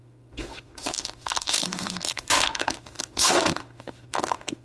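Foil wrapper of a Panini Elite Extra Edition baseball card pack being torn open and crinkled by hand, in a run of short crackling rips, loudest about two and a half and three and a half seconds in.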